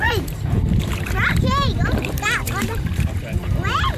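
Children's high-pitched calls and short wordless voice sounds, with water splashing around them.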